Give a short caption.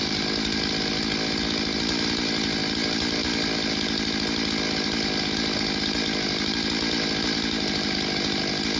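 Stihl MS 881 large two-stroke chainsaw engine running steadily at an even pitch.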